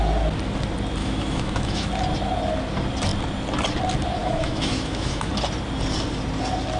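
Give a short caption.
Hands washing quartered cabbages in a stainless steel basin of water: light splashes and crisp rubbing and creaking of the leaves.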